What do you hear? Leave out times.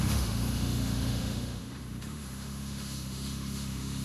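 BMW R 1250 GS motorcycles' boxer-twin engines running as the bikes ride by, the engine note rising and falling with the throttle.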